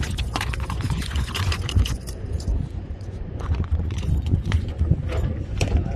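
Metal lures and treble hooks clinking against one another and against a clear plastic tackle box as a solid vibration lure is picked out, in a run of sharp little clicks and rattles. A steady low rumble of wind on the microphone runs underneath.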